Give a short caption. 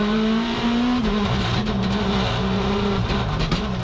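Mini John Cooper Works WRC rally car's turbocharged 1.6-litre four-cylinder at full stage pace, heard from inside the cabin.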